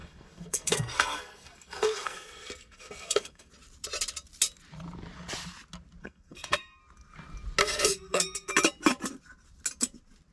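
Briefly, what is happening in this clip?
Metal camp cookware and utensils clinking and clattering as they are handled.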